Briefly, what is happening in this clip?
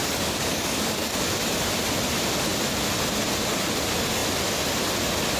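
Rain-swollen mountain stream rushing over rock cascades and small waterfalls, a steady, powerful roar of water.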